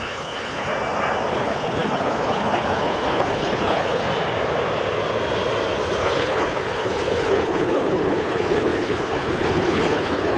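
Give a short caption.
Jet engine noise from an Airbus A380-861's four Engine Alliance GP7270 turbofans as it passes low on final approach.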